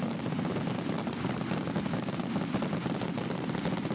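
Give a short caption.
Fireworks display in a dense barrage: many shells bursting in rapid, unbroken succession, a continuous crackling and booming with no pause.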